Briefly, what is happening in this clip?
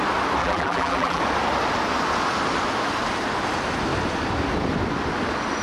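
Steady road and traffic noise from a car moving in dense city traffic: tyre and engine noise of the surrounding cars blending into a continuous rush.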